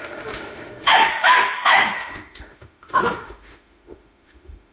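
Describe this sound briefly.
Eight-week-old Labrador retriever puppy barking at a door stop in short, sharp barks. The barks come in about five quick runs of several, with pauses between.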